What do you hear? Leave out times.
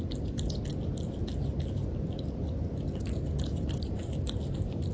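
Norwegian Forest Cat crunching dry kibble from a ceramic bowl: a fast run of crisp chewing clicks that goes on without a break.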